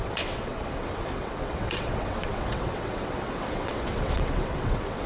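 A handful of faint, sharp clicks from gear being handled, the loudest about one and a half seconds in, over a low rustle of footsteps in dry leaf litter.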